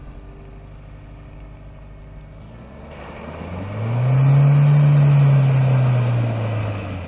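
Mahindra Thar 4×4 driving through muddy water: its engine is faint at first, then from about three seconds in grows loud as the vehicle revs and churns through the mud close by, with a rush of tyre and water noise, easing off near the end.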